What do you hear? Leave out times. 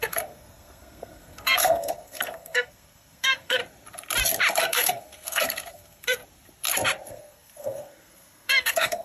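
Zebra finches calling.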